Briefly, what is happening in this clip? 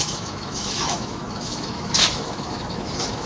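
Light clicks and knocks of metal fittings as the pressure switch and valve assembly is twisted off the tank of an oilless air compressor by hand.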